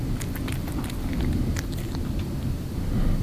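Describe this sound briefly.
A tabby cat lightly chewing a chicken neck close to the microphone: scattered crunches and clicks of teeth that come and go, over a steady low rumble.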